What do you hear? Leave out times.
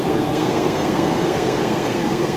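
Palomar Icon laser console running idle: a steady machine hum with several low tones mixed into a fan-like whir.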